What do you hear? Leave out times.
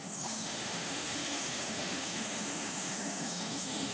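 Diesel-hauled express train passing close by at speed.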